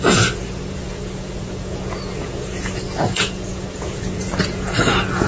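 Baby chewing a noodle: faint, scattered mouth sounds, with a short sound just after the noodle goes in and a sharp click about three seconds in.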